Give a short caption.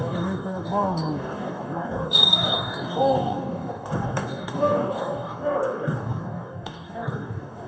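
Basketball game in a gym: a ball bouncing on the court, players' shoes and calls, and spectators talking and shouting, echoing in the hall.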